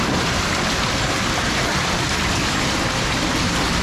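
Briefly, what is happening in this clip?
Steady rush and splash of pumped water churning along an open clear-sided water channel, an even hiss like heavy rain.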